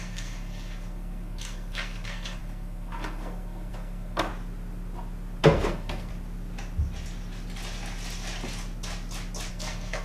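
Milk pouring from a plastic gallon jug into a stainless steel bowl of cereal, then the jug set down on the wooden table with a knock about five and a half seconds in, the loudest sound; a spoon then clinks and scrapes in the metal bowl. A steady low electrical hum runs underneath.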